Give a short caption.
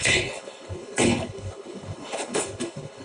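Steel kitchen utensils clinking.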